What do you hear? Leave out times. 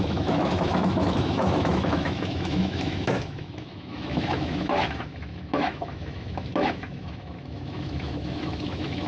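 Thick peanut sauce simmering in a wok on a low gas flame, a steady hiss.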